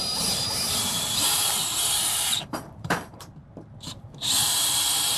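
Cordless drill-driver backing screws out of wooden deck boards: two runs of a couple of seconds each, the motor whining with small steps up and down in pitch, and a short knock between them.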